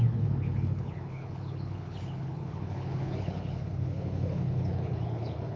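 Low steady mechanical hum, swelling a little past the middle and fading near the end, with a few faint high chirps.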